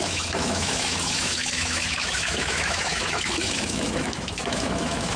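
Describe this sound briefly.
Tap water running steadily from an outdoor wall faucet and splashing into a plastic basin as large green leaves are rinsed under the stream.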